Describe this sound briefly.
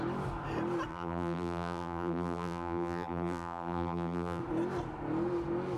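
Chevrolet Camaro SS's 6.2-litre V8 heard from inside the cabin, driven hard.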